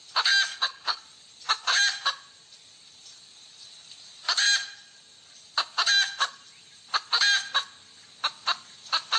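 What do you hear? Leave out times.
Hen cackling.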